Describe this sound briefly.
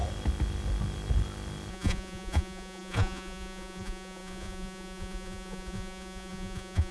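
Steady electrical mains hum from a sound system.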